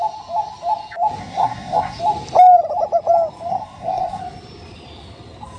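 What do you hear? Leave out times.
Bangkok-strain zebra dove (perkutut) singing: about four phrases of rapid staccato coos. Each phrase opens with a quick run of higher notes and drops into a longer, lower run with a few louder accented notes.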